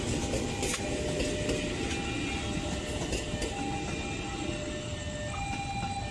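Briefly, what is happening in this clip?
KRL electric commuter train passing close by: a steady rumble of steel wheels on the rails, with sharp clicks as the wheels run over the rail joints.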